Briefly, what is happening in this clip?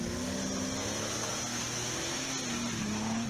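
Jeep Wrangler TJ's engine revving as it drives through deep mud ruts.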